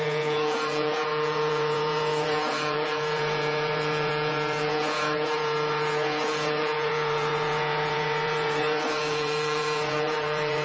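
AOKE CNC flatbed cutting machine running while its tool head cuts a looped vinyl car floor mat: a steady motor hum at a constant pitch, with a hiss of noise over it.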